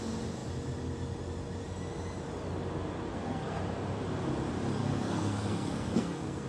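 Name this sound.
background noise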